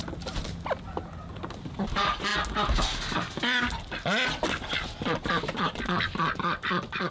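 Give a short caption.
Farm poultry calling.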